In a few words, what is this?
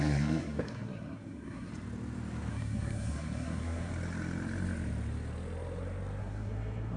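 car exhaust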